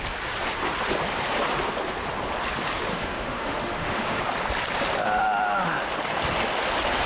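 Surf washing and splashing over the granite jetty rocks, with wind noise on the microphone.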